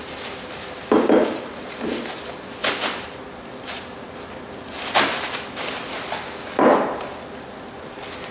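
A plastic bag being handled and objects knocked against a tabletop: a string of separate knocks and rustles. The loudest, a clunk, comes about six and a half seconds in.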